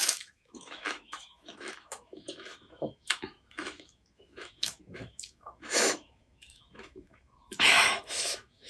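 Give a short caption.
Close-up chewing and crunching of pani puri, the crisp hollow shells cracking in the mouth, in irregular bursts with many small clicks between.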